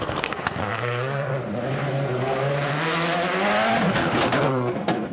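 A turbocharged World Rally Car driven hard on gravel, its engine revving high, the pitch climbing and dropping several times through gear changes as it passes close. A burst of sharp cracks comes as it goes by, about two-thirds of the way in.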